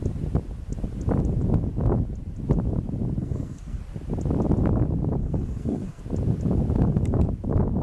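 Wind buffeting the microphone in uneven gusts, a loud low rumble that swells and dips, with a few faint high ticks above it.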